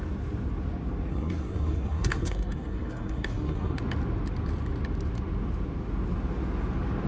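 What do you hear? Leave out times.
Steady low rumble of car road and engine noise heard inside the cabin while driving.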